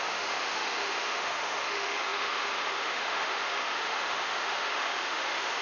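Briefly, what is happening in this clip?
Wells-Index vertical milling machine running a face mill across a metal part, a steady machining noise with the hiss of a coolant mist sprayer.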